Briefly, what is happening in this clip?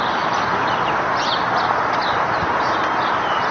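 Small birds chirping here and there over a steady outdoor background hush.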